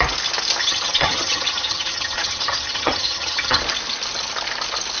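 Coconut sauce sizzling in a frying pan around two trout while a ladle spoons it over them, with steady hiss and four sharp knocks of the ladle against the pan.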